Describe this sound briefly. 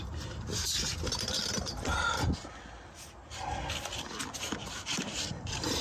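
Irregular handling noise while working under a pickup truck.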